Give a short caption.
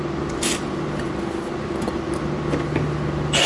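Electric hand drill running in bursts with a steady high whine, boring a small pilot hole into the centre of a fastener whose head has been ground off.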